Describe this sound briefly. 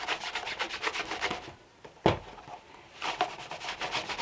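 Stiff shoe brush scrubbing rapidly back and forth over a leather shoe's upper, in quick strokes.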